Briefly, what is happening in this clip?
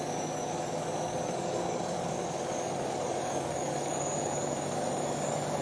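A Hotpoint WD440P and a Hoover Nextra washer-dryer running together in a 1400 rpm spin race: a steady hum with a high motor whine that slowly rises in pitch.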